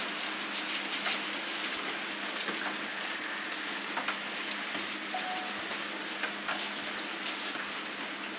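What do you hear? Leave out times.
Steady rain falling, with many separate drops clicking sharply on hard surfaces close by, over a faint steady low hum.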